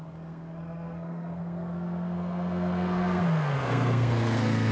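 The Abarth-tuned inline four-cylinder engine of a 1965 Fiat Abarth 1000 OT Spider running as the car approaches and drives past close by, getting steadily louder. About three and a half seconds in, the engine note breaks briefly and drops sharply in pitch, as in a shift up, and the car is loudest just after, with tyre and wind hiss, as it passes.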